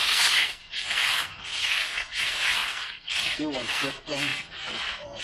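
Hand trowel scraping across the surface of a freshly poured concrete slab in repeated strokes, roughly one every two-thirds of a second.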